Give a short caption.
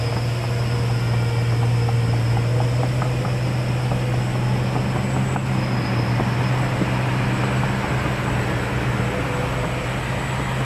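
Heavy diesel engines of a loaded Hino 500 dump truck and a Kobelco hydraulic excavator running hard together, a steady low drone, as the truck struggles for grip in slippery red clay with the excavator pushing at its tail.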